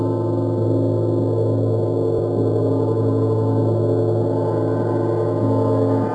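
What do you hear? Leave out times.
Large hanging gong played with soft felt mallets: a steady, sustained wash of many overlapping ringing tones, kept going by soft repeated strokes.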